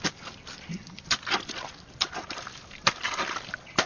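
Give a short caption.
Hands working through wet mud and shallow water: irregular sloshing and squelching with many short, sharp splashes.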